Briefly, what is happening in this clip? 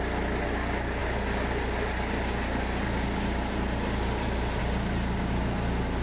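Tractor-driven chaff cutter running off an Eicher tractor's PTO: a steady diesel engine hum under the spin of the cutter and its blower.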